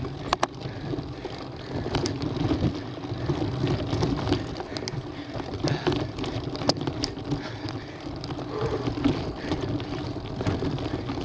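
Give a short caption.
Mountain bike ridden along a dirt trail, heard from a camera on the rider: wind rushing over the microphone and tyres rolling on dirt, with frequent sharp clicks and knocks from the bike over bumps.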